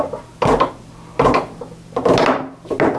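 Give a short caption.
Tornado foosball table in play: the ball is struck by the plastic foosmen and rolls and rattles across the playfield, with the rods clacking.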